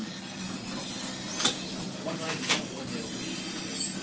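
Interior of an overhead geared-traction passenger elevator car: a steady low hum with two sharp knocks, about one and a half seconds in and again a second later, as the doors shut and the car gets under way.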